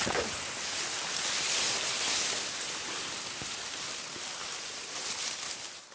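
Tall grass blades and leaves rustling and brushing against the camera as someone pushes through dense undergrowth, with a sharp knock about a third of half a second in. The rustling fades out a little before the end.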